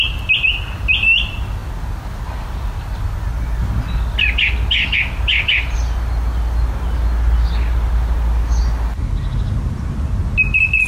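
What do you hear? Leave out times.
Small birds chirping outdoors in three short runs of notes.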